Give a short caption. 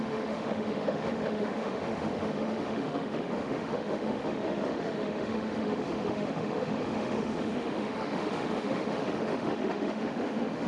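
Freight train cars rolling past on the track: a steady rumble and rattle of steel wheels on rail.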